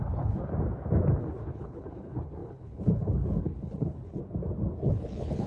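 Thunder rumbling in several rolling surges, with the steady hiss of rain coming in near the end.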